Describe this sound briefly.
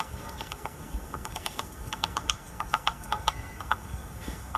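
A woodpecker tapping on a tree branch.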